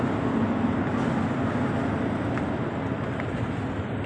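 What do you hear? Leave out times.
Steady low rumble of ship engines running at a ferry dock, unbroken and even.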